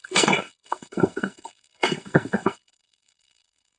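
Paper envelopes being handled in an expanding file folder: a short rustle about half a second in, then a few light ticks and taps over the next two seconds.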